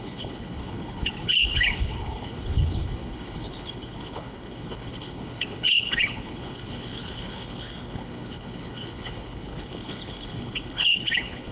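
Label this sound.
bird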